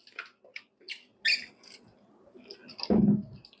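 Clear plastic water bottle of a portable dental unit being handled and fitted to the unit, giving a series of short, irregular plastic clicks and knocks.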